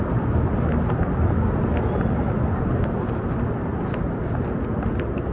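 Outdoor ambience: a steady low rumble, like distant traffic or wind on the microphone, with faint short ticks now and then.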